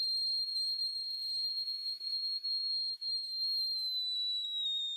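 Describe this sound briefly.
Stainless-steel camp kettle whistling at the boil, steam jetting from its spout: a loud, high, steady whistle that rises slightly as it starts, holds.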